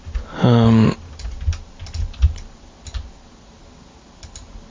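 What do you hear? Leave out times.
Scattered clicks of a computer mouse and keyboard.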